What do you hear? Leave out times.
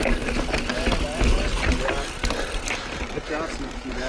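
Mountain bike riding over dirt singletrack and rock, with wind buffeting the microphone, tyre rumble, and the bike's chain and frame rattling and clicking.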